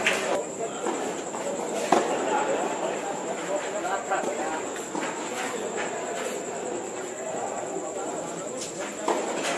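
Tennis ball struck by rackets during a doubles rally: a few sharp hits a few seconds apart, the loudest about one and a half seconds in, over the murmur of people talking in the background.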